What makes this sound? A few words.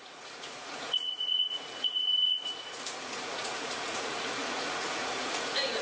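smoke alarm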